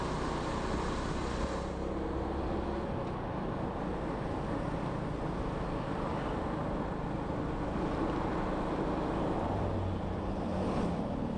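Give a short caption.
Steady vehicle engine and road noise heard from a moving vehicle driving through city streets. The engine note wavers slightly up and down.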